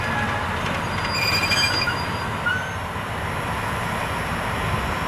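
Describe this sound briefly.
Passenger train cars rolling slowly on the rails.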